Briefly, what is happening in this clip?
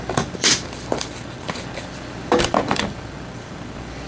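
A spoon and small containers knocking and clicking while seasoning is added to a frying pan.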